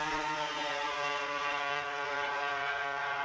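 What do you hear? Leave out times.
Snowmobile-engined two-stroke triple drag bike on a pass.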